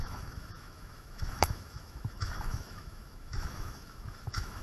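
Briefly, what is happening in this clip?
Cross-country skis sliding steadily over a snowy trail.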